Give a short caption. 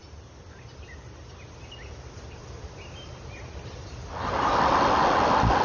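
Outdoor ambience fading in: a low rumble with faint bird chirps and a high hiss.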